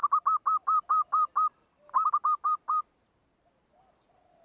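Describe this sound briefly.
Zebra dove (perkutut/merbuk) calls.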